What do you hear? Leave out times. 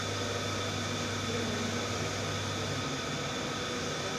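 Electric cooktop heating a covered pan.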